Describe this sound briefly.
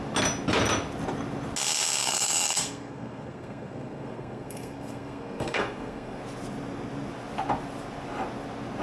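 Hammer blows on steel fabrication pieces.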